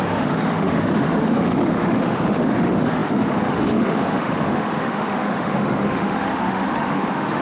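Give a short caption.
City road traffic with a vehicle engine running nearby, heard as a steady rumble.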